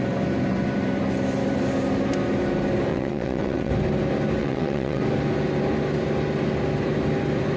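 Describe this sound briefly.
A car driving along: steady engine and tyre-on-road noise with a constant drone.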